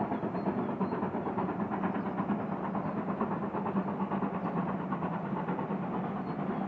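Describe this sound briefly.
Steam locomotive working under steam, its exhaust chuffing in a fast, steady, even beat.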